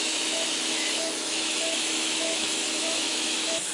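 Steady background hiss with a low hum, and a faint short beep repeating evenly about every 0.6 s, the pulse tone of a patient monitor in the procedure room.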